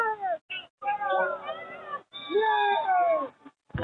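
A boy crying out in pain in long, wavering wails, three in a row with short breaks between them.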